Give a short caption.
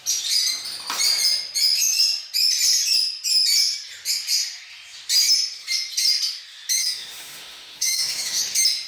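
Caged lovebirds and other small parrots chattering, a dense run of short, high-pitched chirping calls with no pause.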